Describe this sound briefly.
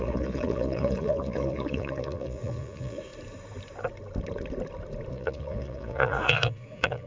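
Muffled underwater sound from a camera housing on a scuba dive.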